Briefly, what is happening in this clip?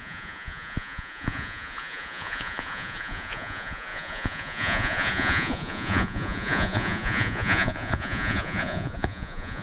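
River water rushing and splashing around a kayak hull as it runs a shallow riffle, with paddle strokes and wind buffeting the microphone.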